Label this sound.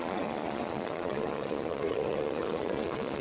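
traffic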